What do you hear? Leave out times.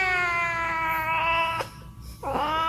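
Domestic cat yowling close to a handheld karaoke microphone: a series of about six long, drawn-out calls.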